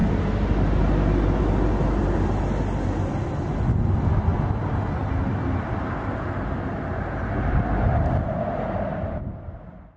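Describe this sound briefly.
Freight train carrying lorries on low-floor wagons rolling past close by.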